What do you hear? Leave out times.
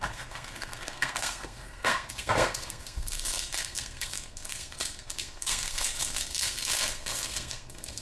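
Foil trading-card pack wrapper crinkling and tearing as a pack is opened by hand.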